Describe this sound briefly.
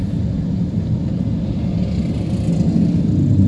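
A moving car heard from inside.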